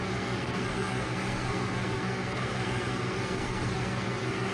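Steady low mechanical hum with a faint hiss, unchanging throughout: background noise of a running machine in the room.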